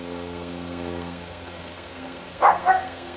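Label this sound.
dog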